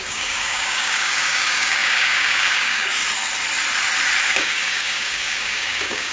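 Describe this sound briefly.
Boiled cabbage, potatoes, peas and fried fish head sizzling in a frying pan with oil and being turned with a metal spatula.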